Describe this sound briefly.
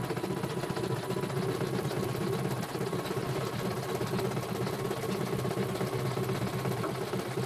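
CNY portable computerized embroidery machine running steadily, its needle stitching a design while the hoop carriage moves the material under it.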